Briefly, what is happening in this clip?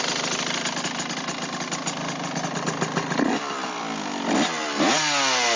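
1998 Yamaha YZ125's single-cylinder two-stroke engine with an aftermarket exhaust, idling after a cold start.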